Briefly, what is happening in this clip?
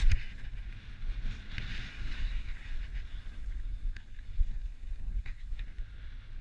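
Skis scraping and hissing over firm, wind-packed snow on a steep descent, the hiss swelling in surges with each turn, over wind buffeting the microphone.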